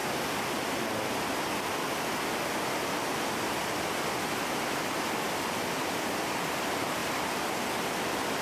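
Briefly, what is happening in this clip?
Steady, loud rushing of whitewater pouring over a seven-foot river falls and through the rapid below it.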